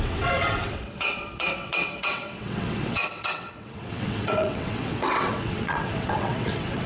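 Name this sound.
metal parts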